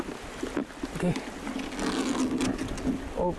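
A gill net being hauled by hand over the side of a small boat on a fast river: water sloshing against the boat under a steady low rumble, with a few short knocks about half a second, one second and a second in.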